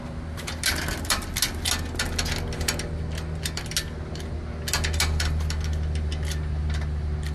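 Sharp metallic clicks and rattles from a metal fence gate's latch and lock being worked, coming in a cluster early on, again about four and a half seconds in and near the end, over a steady low hum.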